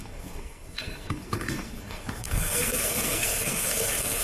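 A kitchen sink tap turned on a little over halfway in, water then running steadily into the sink as a hand is rinsed under it. A few light knocks come before it.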